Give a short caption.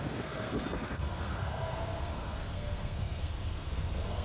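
Steady low road rumble and tyre hiss inside a moving car on a wet road.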